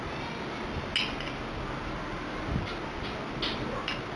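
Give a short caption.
Metal spoon and fork clinking and scraping against a plate while scooping rice.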